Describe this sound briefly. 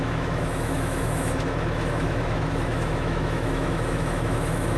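Komatsu WB150PS backhoe loader's diesel engine running steadily as the machine drives along a gravel road.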